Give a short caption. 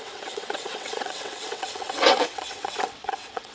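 Hand-cranked spiral potato cutter being turned, its blade shaving a skewered potato into a spiral with metallic clicking and scraping.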